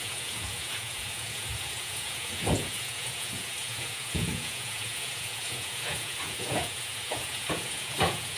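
Food sizzling in a frying pan on a gas burner, a steady sizzle with a few faint knocks scattered through it.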